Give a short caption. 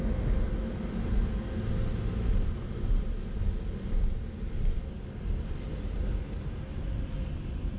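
Car driving slowly, heard from inside the cabin: a steady low engine and tyre rumble.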